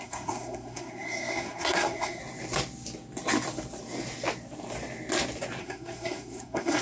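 Paper and kit packaging being handled: light rustling and scattered soft knocks, the sharpest one about one and a half seconds in.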